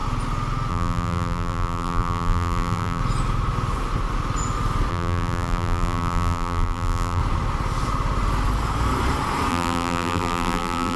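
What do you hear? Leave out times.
Scooter riding slowly in heavy city traffic: a steady mix of its own small engine and the diesel engine of a city bus close ahead.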